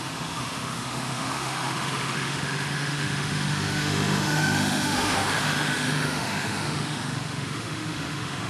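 A motor vehicle passing by: its engine and tyre noise grow louder to a peak about halfway through, then fade.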